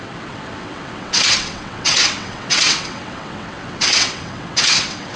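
Old Lego Technic 9V motor briefly driving a geared rack to throw a Lego 9V track switch back and forth. It gives five short mechanical bursts: three about two-thirds of a second apart, a pause, then two more.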